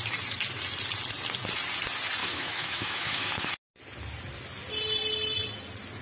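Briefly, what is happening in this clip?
Sliced onions, green chillies and garlic sizzling in hot oil in a kadhai.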